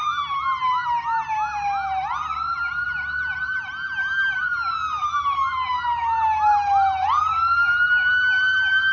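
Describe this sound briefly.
Sirens of an approaching fire-truck convoy.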